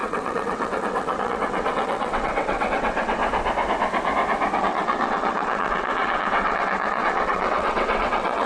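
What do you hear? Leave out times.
Great Western steam locomotive working a train towards the listener, its chuffing exhaust beats growing steadily louder as it nears.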